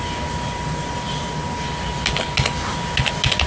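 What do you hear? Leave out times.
A French bulldog puppy's claws clicking and tapping on a wooden floor in quick, irregular runs, with one dull thump among them.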